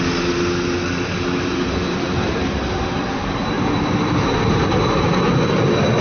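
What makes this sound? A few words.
tram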